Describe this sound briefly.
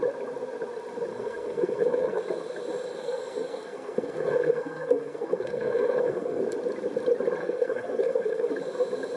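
Underwater sound of scuba diving: a steady bubbling, gurgling rush from a diver's regulator and exhaled bubbles.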